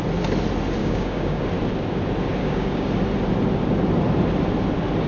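Steady driving noise inside a moving car's cabin: low rumble of engine and tyres on the road. A fainter hiss on top drops away about one and a half seconds in.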